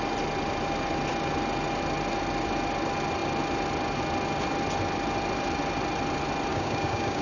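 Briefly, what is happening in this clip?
Steady cockpit noise of a Boeing 737-400 on the ground: a constant hum and rush of air with a steady high whine, broken by a few faint clicks.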